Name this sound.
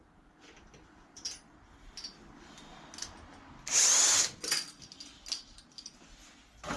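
drill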